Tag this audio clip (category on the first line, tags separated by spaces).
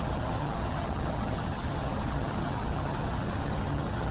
Soundscapes > Nature
alice-holt-forest artistic-intervention data-to-sound Dendrophone field-recording modified-soundscape natural-soundscape nature phenological-recording raspberry-pi sound-installation soundscape weather-data